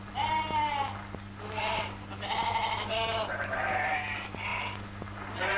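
Sheep bleating, about six calls in a row, some of them quavering, over a steady low hum and faint crackle.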